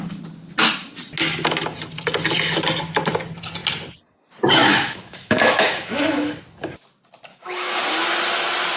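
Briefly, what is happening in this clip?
Festool CSC SYS 50 cordless table saw ripping wooden boards in two long cuts.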